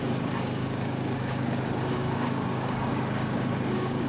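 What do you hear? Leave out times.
Steady low mechanical hum.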